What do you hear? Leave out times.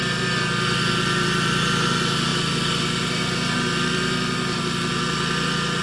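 Scag zero-turn mower's engine running steadily at a constant speed.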